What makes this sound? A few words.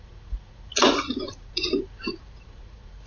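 computer mouse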